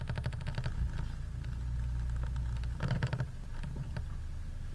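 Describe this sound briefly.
A 4x4's engine running low and steady at crawling speed on a rough dirt track, heard from inside the cabin.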